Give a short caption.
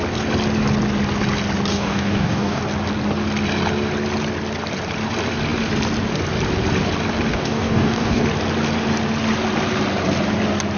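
Steady low drone of a boat engine out on the water, over a hiss of lapping water.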